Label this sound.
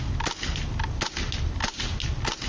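airsoft gun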